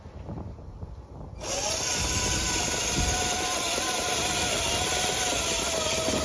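Electric motors and gearboxes of a Tamiya Clodbuster RC monster truck whining steadily as it drives forward, pushing snow with its plow blade. The whine starts about a second in, after a quiet start.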